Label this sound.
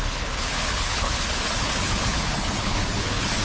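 fountain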